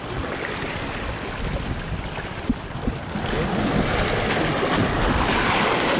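Sea waves washing and breaking against shoreline rocks, growing louder in the second half. A single sharp click comes about two and a half seconds in.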